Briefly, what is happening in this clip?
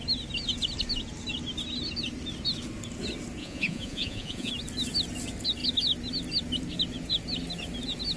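Domestic chicks peeping.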